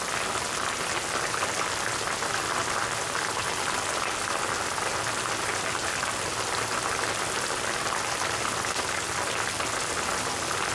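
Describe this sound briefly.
Prawn curry simmering in a pot: a steady, dense patter of small bubbling pops as the mixture boils gently.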